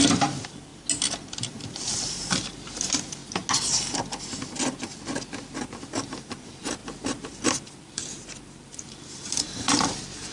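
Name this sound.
sewing machine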